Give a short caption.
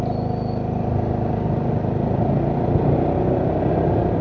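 Motorcycle engine running steadily while riding, with wind and road noise on the rider's camera.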